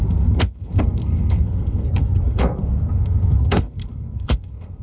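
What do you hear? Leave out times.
Car driving, with a steady low road and wind rumble broken by several sharp knocks and clicks.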